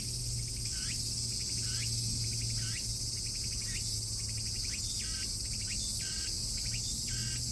Chomeijicho, Omihachiman, Shiga Prefecture, Japan - Along Biwako near Chomeiji
Boats, personal watercraft, cicadas, and sounds from a nearby small temple a few hundred meters west of Chomeiji Port. Recorded on August 13, 2014 with a Sony M10 recorder, builtin mics facing Lake Biwa.
Omihachiman, Chomeijicho 県道25号線